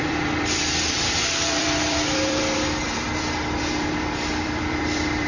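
R68 subway train standing at the platform with a steady hum, and a burst of air hiss about a second in that fades after a second or so. Around two seconds in there are two faint tones, the second lower than the first.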